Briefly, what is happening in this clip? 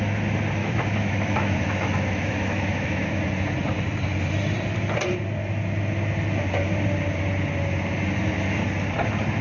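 Excavator's diesel engine running close at hand.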